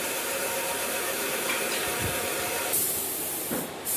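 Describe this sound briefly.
Wooden lamp-arm parts being handled and fitted together by hand.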